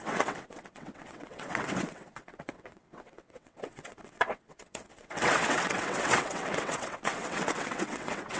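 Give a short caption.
Clear plastic wrapping rustling and crinkling as it is pulled off a roll-packed spring mattress, in long stretches with two short pauses.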